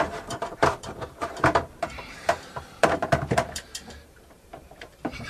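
Irregular clicks and knocks of plastic fittings being handled as tubing is worked onto a plastic fermenter bucket, with a quieter gap about four seconds in.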